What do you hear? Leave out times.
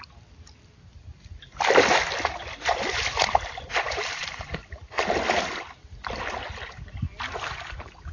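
Legs wading through shallow muddy water.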